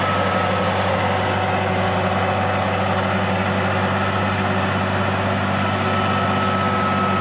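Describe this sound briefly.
Tractor's diesel engine running at a steady speed, a constant low drone that holds without revving up or down.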